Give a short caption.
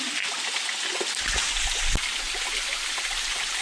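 Small waterfall trickling and splashing down a wet rock face.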